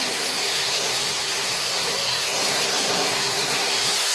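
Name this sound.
power tool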